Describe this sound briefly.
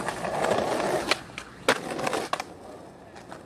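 Skateboard wheels rolling on concrete and paving slabs, a steady rumble broken again and again by sharp cracks as boards are popped, land and clatter. The sound comes from a string of short clips that cut abruptly from one to the next.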